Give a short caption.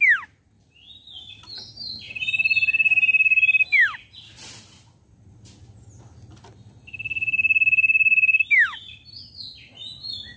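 Common iora singing: long, steady, high whistles, each ending in a sharp downward slur, alternating with quick jumbled chirps, about six phrases with short pauses between them.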